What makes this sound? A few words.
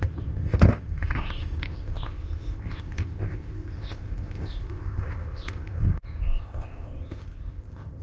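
footsteps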